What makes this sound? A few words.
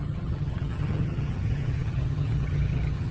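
rumble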